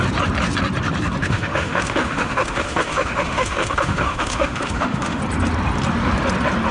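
Several dogs panting close up, quick overlapping breaths several a second.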